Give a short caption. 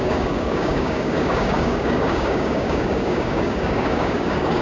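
New York City subway train running on the 8th Avenue Line.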